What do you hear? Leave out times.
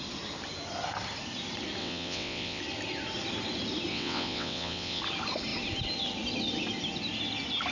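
A hooked carp being played and netted at the bank, splashing loudly several times.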